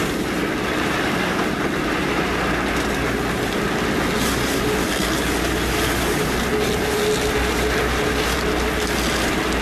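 Car cabin noise in the rain as the car drives slowly on a wet quay: a steady low engine and road rumble under a constant hiss, with a few faint raindrop ticks on the windscreen.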